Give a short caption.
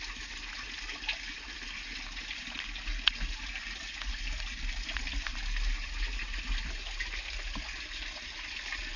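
Water trickling and dripping steadily inside a stormwater catch-basin manhole, with scattered small ticks.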